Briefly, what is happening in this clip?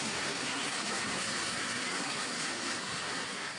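Freight cars of a long train rolling past close by, the steel wheels clattering over the rail joints with some wheel squeal.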